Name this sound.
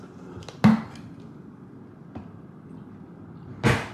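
stirring drink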